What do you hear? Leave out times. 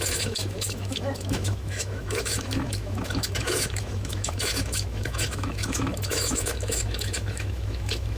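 Close-miked eating sounds: wet chewing and mouth noises from eating braised fish, with irregular clicks and taps of chopsticks against the plate and a plastic bowl, over a steady low hum.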